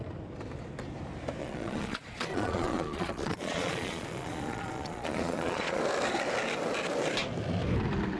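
Skateboard wheels rolling on concrete, with several sharp clacks of the board between about one and a half and three and a half seconds in.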